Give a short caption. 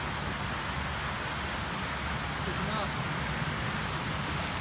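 Muddy flash-flood debris flow rushing down a creek channel and over gravel bars: a steady, even rushing noise of churning water.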